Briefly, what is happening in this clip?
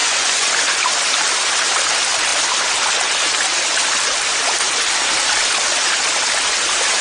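Steady rush of flowing stream water, an even hiss with no breaks.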